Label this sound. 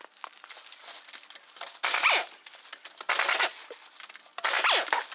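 impact wrench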